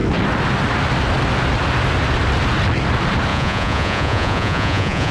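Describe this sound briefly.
Loud, steady wind rush buffeting the microphone, over the engine of a TVS Ntorq 125 scooter held near its top speed at about 96–97 km/h.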